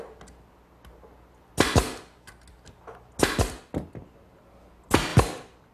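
Pneumatic brad nailer firing three times, about a second and a half apart, driving brads through cleats into redwood standards; each shot is a sharp double crack.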